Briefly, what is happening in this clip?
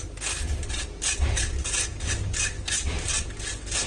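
A spoon scraping lumpy bura sugar through a wire-mesh strainer, breaking up the lumps as it sifts.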